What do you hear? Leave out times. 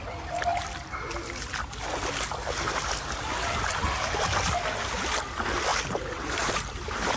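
Shallow seawater splashing and sloshing around a giant inflatable water-walking ball as two children scramble and tumble inside it, with small irregular splashes and knocks, over a steady low rumble of wind on the microphone.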